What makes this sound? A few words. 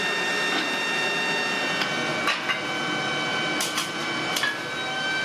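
electric motor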